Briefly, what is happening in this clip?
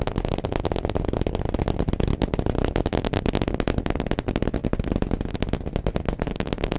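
SpaceX Super Heavy booster's 33 Raptor engines at liftoff: a dense, continuous crackling over a deep rumble.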